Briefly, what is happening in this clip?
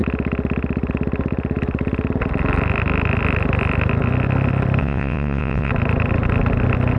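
Suzuki DR-Z400S single-cylinder four-stroke, bored out to 440 and fitted with a full Yoshimura off-road exhaust, running hard on a dirt trail.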